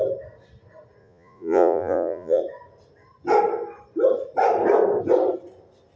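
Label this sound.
dog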